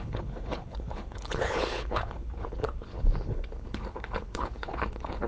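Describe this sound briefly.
A person chewing soft braised pork humba, pork belly cooked in Coca-Cola: a steady run of short mouth clicks and smacks.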